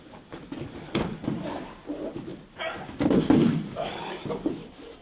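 Bodies falling and scuffling on a padded training mat during a throw and grappling, with several thuds, the loudest about three and a half seconds in.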